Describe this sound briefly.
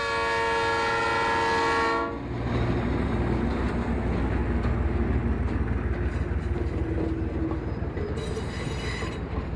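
Locomotive air horn blowing four blasts, long, long, short, long, the standard signal for a grade crossing, over the steady rumble of the train rolling past.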